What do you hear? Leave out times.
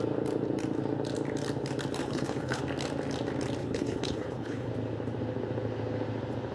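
Helicopter flying overhead, a steady engine and rotor drone that slowly fades, with some faint clicks over it.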